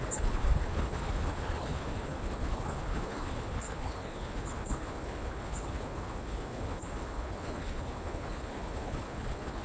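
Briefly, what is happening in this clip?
Small birds calling in woodland.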